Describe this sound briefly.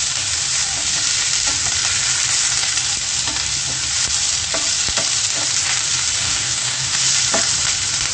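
Chopped onions and curry leaves sizzling steadily in hot oil in a steel pan. A wooden spatula stirs them, scraping and knocking against the pan now and then.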